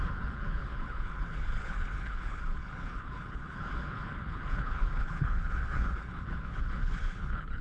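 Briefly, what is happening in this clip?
Skis sliding and scraping over groomed snow on a downhill run: a steady hiss that swells and fades with the turns, over a low rumble of wind on the microphone.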